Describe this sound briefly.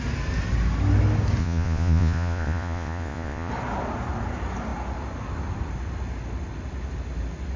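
A motor vehicle passing by.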